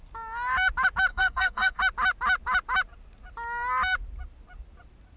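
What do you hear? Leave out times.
Canada goose calls from one caller.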